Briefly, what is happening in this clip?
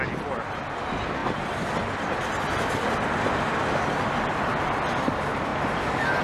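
Steady rolling noise of a long freight train of tank cars passing at low speed, blended with road traffic.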